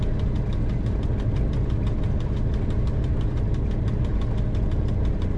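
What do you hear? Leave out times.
TEM2 diesel locomotive's six-cylinder diesel engine running steadily, a deep even rumble heard from inside the cab.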